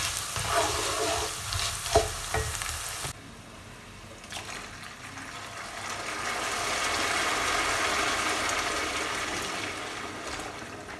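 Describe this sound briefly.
Rice sizzling in a frying pan as a wooden spoon stirs it, with many small scrapes and taps of the spoon against the pan. Later comes a softer hiss that swells and fades.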